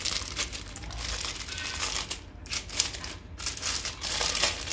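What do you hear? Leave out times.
Clear plastic bag crinkling and rustling in an uneven run of crackles as the device inside is handled and pulled out of it, with a few brief pauses.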